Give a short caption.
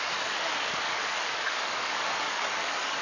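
Steady outdoor wash of sea surf and wind, an even hiss with no breaks.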